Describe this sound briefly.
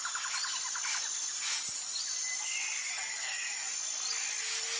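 Forest ambience: insects keep up a steady high, pulsing drone while birds call.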